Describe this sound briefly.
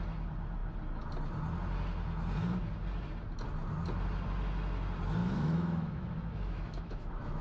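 Boat's inboard diesel engine running under way, heard from the wheelhouse; its speed rises and falls several times as the throttle lever is worked.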